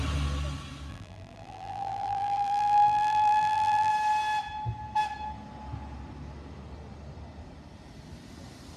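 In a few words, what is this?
steam locomotive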